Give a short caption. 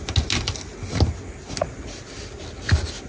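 Plastic Lego bricks being handled and pressed together by hand: scattered light clicks and taps.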